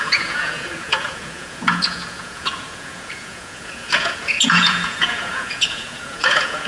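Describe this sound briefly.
Frontenis rally: a rubber ball smacked by stringed racquets and cracking off the fronton wall and floor.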